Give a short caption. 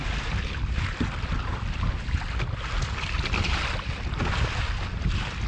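Wind buffeting the microphone in a constant low rumble, with choppy sea water splashing and sloshing against a kayak's hull in uneven surges.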